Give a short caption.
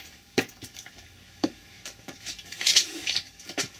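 Scattered small clicks, taps and rustles of a person handling things and moving about, spaced irregularly.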